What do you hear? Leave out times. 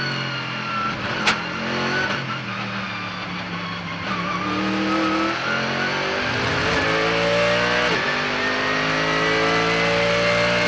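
Onboard sound of a Mercedes-AMG GT3's naturally aspirated V8 race engine. The engine slows for a corner.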